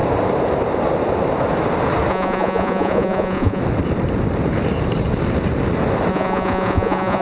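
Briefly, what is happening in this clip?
Steady rush of wind over a hang glider in flight, buffeting the frame-mounted camera's microphone.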